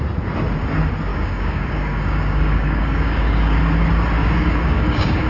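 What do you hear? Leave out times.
Steady engine and road rumble of a moving bus heard from inside the cabin.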